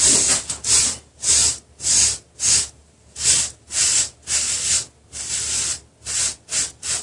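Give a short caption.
Bristle wave brush stroked through short hair to train 360 waves.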